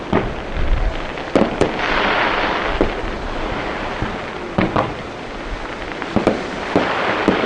Summer Fireworks on the Beach
Friday night firework display in Bournemouth, UK. August 13th 2021. Field Recording of the whole display on the pier. From about a kilometre distance. Waves on the beach, crowds. Some wind noise. Applause at the end. Zoom H4n Pro woth Rode Videomic.
Field-Recording, beach, Crowd, Fireworks, summer, Bournemouth, evening, West-Cliff